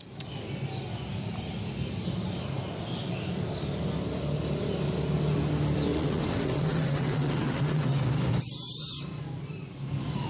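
Young barn owl hissing in two short bursts, about eight and a half seconds in and again at the very end, over a steady low traffic rumble.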